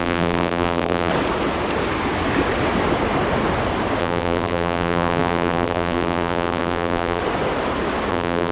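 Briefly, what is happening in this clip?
Fast river water rushing and splashing over rocks.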